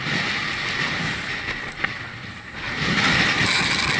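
Wind buffeting the microphone of a bike-mounted action camera while riding, over a low road rumble; it grows louder about three seconds in, with a single short click about two seconds in.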